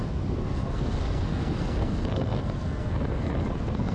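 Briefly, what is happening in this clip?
Honda Twister 250 motorcycle's single-cylinder engine running, with wind rushing over the microphone.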